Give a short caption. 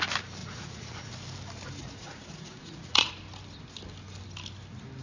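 A husky and a wolf scuffling and chasing each other on grass, paws thudding and scrabbling.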